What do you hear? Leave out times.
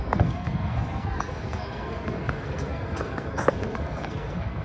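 Footsteps on stone paving: irregular hard clicks over a steady low city rumble.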